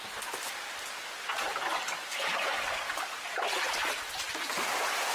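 Muddy standing water being scooped with a plastic bucket while bailing out a flooded pit: sloshing and trickling, with sharp splashes about one and a half seconds in, again about three and a half seconds in, and near the end.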